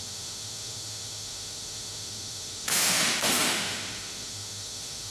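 Gas blowback airsoft rifle firing on green gas: two sharp cracks about half a second apart, a little past the middle, each ringing briefly in a large empty concrete hall.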